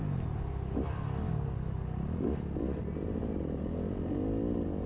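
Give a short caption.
Dirt bike engine heard from the handlebars, the throttle rising and falling as the bike is ridden.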